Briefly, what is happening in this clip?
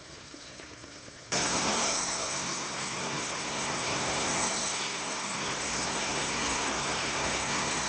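Lotus root slices simmering in soy sauce in a frying pan, with a metal ladle clinking against the pan now and then.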